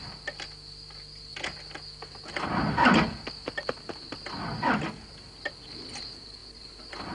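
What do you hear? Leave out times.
A Jeep Wagoneer's engine drives past loudly on a dirt track.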